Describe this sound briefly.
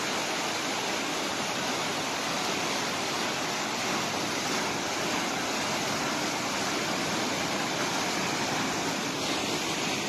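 Steady rush of fast, turbulent floodwater in the Bregalnica river, swollen and running high after heavy rain.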